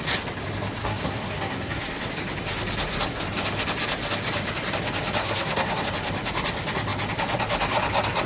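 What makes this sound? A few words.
coloured pencil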